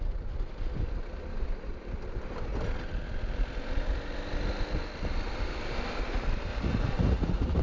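CFMoto 800 motorcycle running on the move, its engine under a steady rumble of wind buffeting the microphone.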